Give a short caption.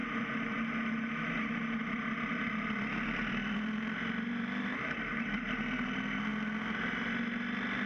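BMW F650 GS motorcycle riding on the road, its engine running steadily under wind and road noise.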